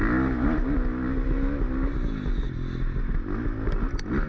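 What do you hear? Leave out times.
Off-road dirt bike engine revving up and down again and again as the throttle is worked, with scraping and clattering from the bike over rough ground.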